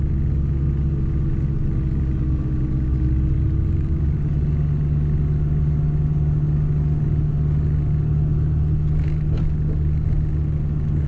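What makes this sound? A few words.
car engine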